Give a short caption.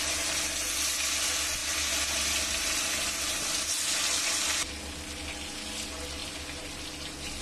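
Marinated fish pieces frying in hot mustard oil in a kadhai.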